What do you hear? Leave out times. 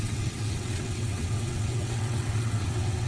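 Automatic car power antenna motor running steadily, retracting the telescoping mast after its 12-volt power is cut: a low even hum with a hiss over it.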